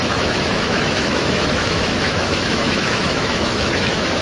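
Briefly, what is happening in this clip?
Gentle steady rain: an even hiss of falling rain with a few slightly sharper drop ticks.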